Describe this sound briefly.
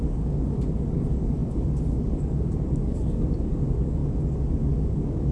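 Airliner cabin noise in flight: a steady low roar of engines and airflow, with a few faint clicks.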